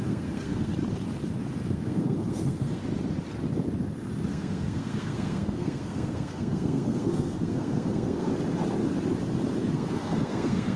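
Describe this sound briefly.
Wind buffeting the microphone in a steady low rumble, over the wash of choppy water.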